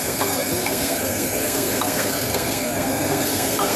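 A metal spatula scraping and clattering rapidly across a flat metal griddle while stirring chopped chicken, onion and green chillies, which sizzle in hot oil underneath.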